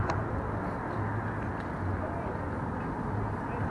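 Steady outdoor background noise in a parking lot: a low rumble and hiss with no distinct source, and a single short click about a third of a second in.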